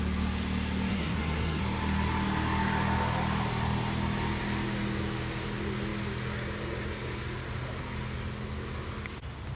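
Steady low hum of a running engine, dipping slightly near the end.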